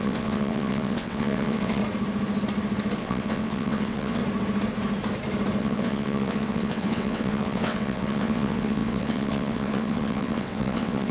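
Amanco 8 HP Mule Team hit-and-miss petrol stationary engine running, its flywheels turning, with scattered sharp clicks over a steady low hum.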